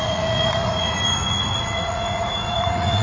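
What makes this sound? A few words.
electric ducted fan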